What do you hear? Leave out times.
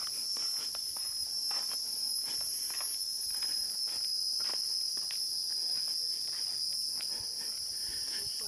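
Steady chorus of insects in the trees, a shrill high-pitched whine held unbroken at two pitches.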